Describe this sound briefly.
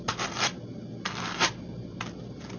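A pair of wooden hand carders with wire teeth brushed against each other through brown wool.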